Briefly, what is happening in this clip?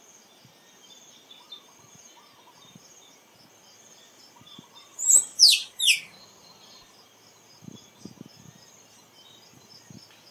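Squirrel calling.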